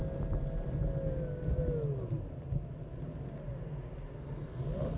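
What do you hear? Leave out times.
Motor whine of a small ground-level vehicle carrying the camera, its pitch rising and falling with speed over a steady low rumble of wheels rolling on concrete.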